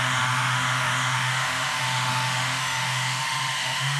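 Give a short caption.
Two-stroke chainsaw running steadily under load, cutting into a tree trunk.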